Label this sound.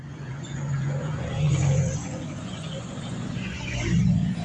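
engine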